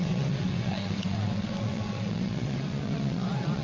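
Autocross race cars' engines running in a steady low drone, with faint voices in the background and a brief click about a second in.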